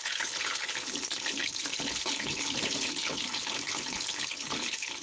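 Buckwheat-flour potato pakoras deep-frying in hot oil: a steady sizzle with fine crackling as they are turned over in the pan.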